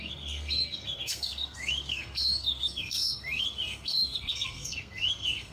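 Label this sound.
magpie-robin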